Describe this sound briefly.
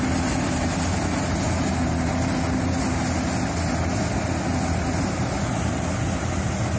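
Yanmar AW70GV combine harvester running steadily under load as it cuts and threshes rice.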